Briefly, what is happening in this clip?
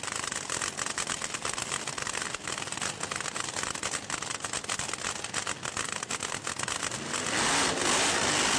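Top Fuel dragster's supercharged nitro-burning engine idling with a rapid, uneven crackle.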